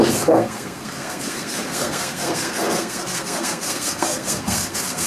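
Cloth rag rubbed by a gloved hand over stained birch and plywood, making soft, quick back-and-forth wiping strokes as wood stain is worked into the grain. Two light knocks come right at the start.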